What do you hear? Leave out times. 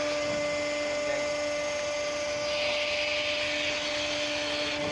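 Ship's deck winch running steadily with a motor hum, with a louder hiss surging in a few times.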